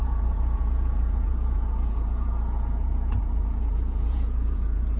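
Steady low rumble inside the cabin of a VW T5 van, from the van running.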